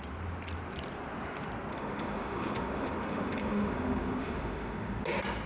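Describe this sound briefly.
Béchamel-coated macaroni being spooned into a glass baking dish: soft wet squishing of the sauced pasta.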